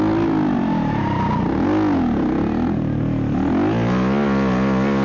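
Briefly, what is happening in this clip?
Motorcycle engine revving, its pitch rising and falling again and again as the bike is ridden.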